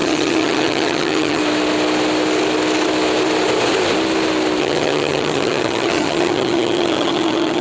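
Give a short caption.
Moto Morini 350 V-twin four-stroke engine running hard at racing revs. Its pitch rises and falls through gear changes and corners, with brief dips at the shifts several times.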